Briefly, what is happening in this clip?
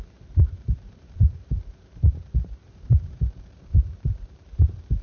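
Human heart beating at rest.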